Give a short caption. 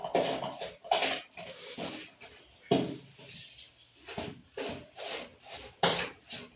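Wooden cooking stick creaming margarine and sugar in a stainless steel bowl.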